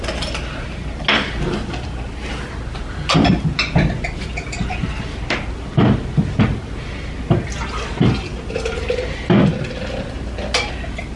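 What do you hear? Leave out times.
Beer poured from a can into a glass mug and red wine poured from a bottle into a wine glass, the liquid filling quietly. Scattered sharp knocks and clinks of glassware and cans set down on the table.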